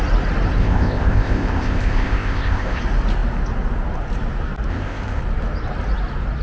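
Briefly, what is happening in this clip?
Footsteps on pavement over a steady low outdoor rumble.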